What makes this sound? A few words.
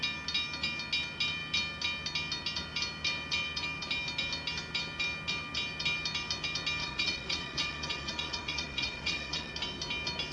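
train horn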